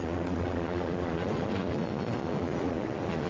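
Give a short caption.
Freight train of autorack cars rolling past close by: a steady rumble with the clickety-clack of wheels over the rail joints. A few brief, faint wheel squeals.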